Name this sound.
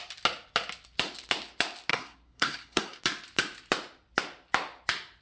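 hammer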